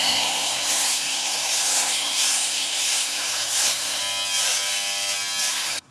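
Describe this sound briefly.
Electric razor buzzing on the face.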